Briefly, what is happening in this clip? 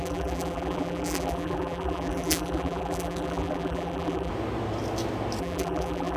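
Kitchen scissors snipping iceberg lettuce leaves.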